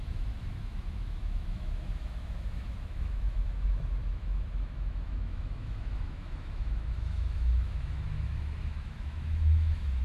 Löhrrondell, square, Koblenz, Deutschland - Löhrrondell 6
Binaural recording of the square. Sixth of several recordings to describe the square acoustically. Rainy street, shop window talk.